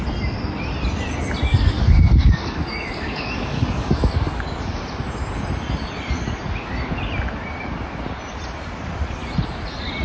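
Birds chirping and singing in trees against a steady outdoor hiss, with a brief burst of low buffeting on the microphone about one and a half seconds in.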